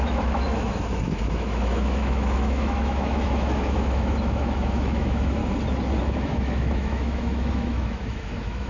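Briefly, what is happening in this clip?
Heavy diesel earthmoving machinery running steadily.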